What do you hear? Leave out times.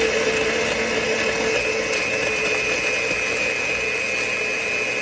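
Personal bullet-style blender running, crushing ice with lemonade and vodka into a thick slush.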